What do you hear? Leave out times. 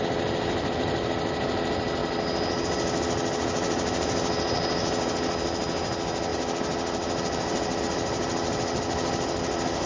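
Helicopter in flight heard from aboard: a loud, steady engine and rotor noise with several constant pitched tones running through it.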